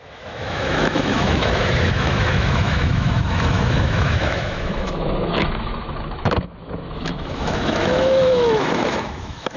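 Skateboard wheels rolling with a steady rumble on a concrete bowl, with sharp clacks of the board against the concrete a few times, two of them close together near the end.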